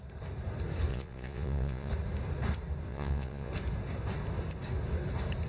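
Railway flatcars rolling slowly past: a low rumble of the wagons with irregular clicks and knocks from the wheels on the rails.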